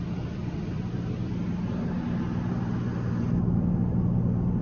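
Light aircraft's engine and propeller droning steadily, heard inside the cabin in flight. The low hum holds even throughout, and the airy hiss above it thins out about three and a half seconds in.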